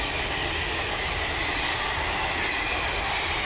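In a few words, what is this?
train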